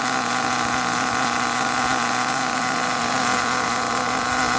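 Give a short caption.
HPI Savage XL 5.9's nitro glow engine idling steadily with the truck on a stand, running in its third tank of fuel at a standstill.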